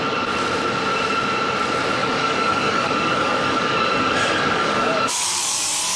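Steady workshop machinery noise with a few constant tones running through it. About five seconds in it switches abruptly to a thinner, hissier noise.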